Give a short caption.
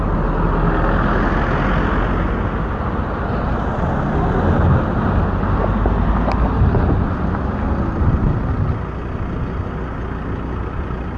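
A minivan driving past on a road.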